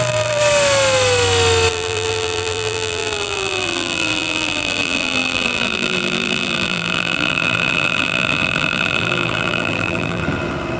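EBM-Papst 8212J/2H4P high-speed 12-volt PWM fan spinning down from full speed as its power is cut back to zero: the blade whine slides steadily down in pitch and fades, leaving only a faint air rush near the end.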